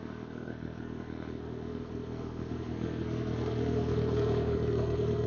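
1991 Mazda Miata's turbocharged 1.6-litre four-cylinder running steadily, exhausting through a short open straight pipe off the turbo. It grows louder about halfway through.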